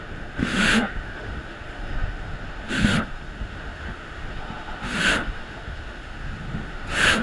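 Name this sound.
kayak paddle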